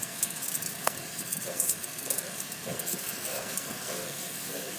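Automatic car wash heard from inside the car: a steady hiss of water and foam spraying onto the windshield, with cloth wash strips brushing and slapping over the glass in short irregular hits.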